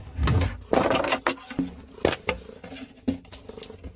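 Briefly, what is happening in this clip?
Irregular rustling and handling noise with a series of knocks.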